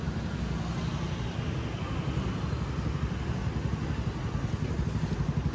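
Street traffic with a motor vehicle engine running close by. Its fast low pulsing grows louder toward the end.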